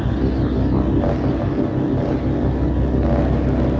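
Dark ambient noise drone: a steady, low rumbling bed with a dense hum underneath and no distinct events.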